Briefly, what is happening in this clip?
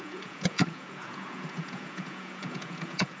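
Computer keyboard keys being pressed.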